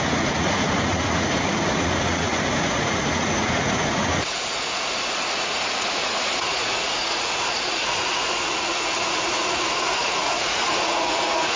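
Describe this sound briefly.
Corded electric chainsaw cutting along a curve through a thick wood slab, its motor whining steadily under load.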